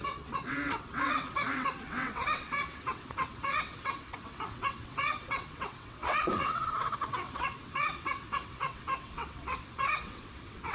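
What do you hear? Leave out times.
A flock of domestic poultry calling.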